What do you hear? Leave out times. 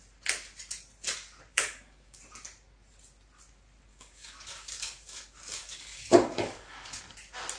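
Small packaging being handled and opened by hand.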